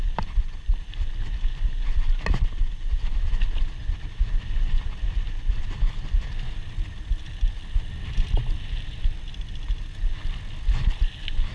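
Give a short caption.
Scott Scale 960 hardtail mountain bike ridden over a dirt trail: a steady rumble of tyres on dirt, broken by frequent irregular knocks and rattles from bumps, picked up by a camera mounted on the rider's chest.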